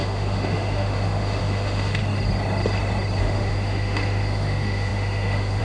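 Night ambience of insects chirring in several steady high tones, over a steady low hum, with a few faint clicks.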